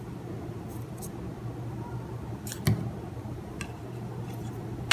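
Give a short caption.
A few small clicks and taps of hands handling paper cut-outs and craft supplies on a tabletop, over a low steady hum.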